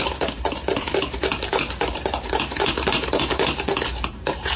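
Slime being stirred in a clear plastic bowl, with quick, irregular clicks and knocks against the bowl several times a second that thin out and stop about four and a half seconds in.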